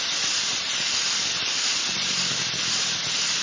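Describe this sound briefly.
Electric angle grinder with an abrasive disc grinding a steel knife blade.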